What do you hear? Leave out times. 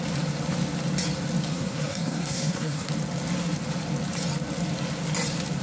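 Rice and egg sizzling in an oiled wok while a metal wok spatula stirs and tosses it, with frequent light scrapes and taps of the spatula on the pan over a steady low hum.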